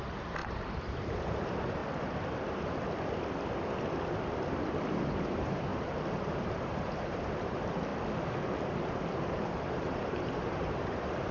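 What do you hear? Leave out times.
Shallow river water rushing and gurgling over rocks, a steady wash close to the microphone.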